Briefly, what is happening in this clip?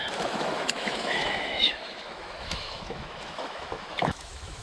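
Wind buffeting the microphone over lapping sea water.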